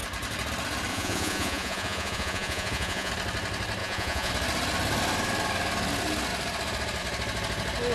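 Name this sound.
walk-behind tractor engine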